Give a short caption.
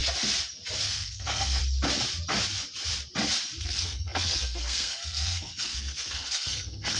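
Short hand broom of grass straw sweeping a dirt floor.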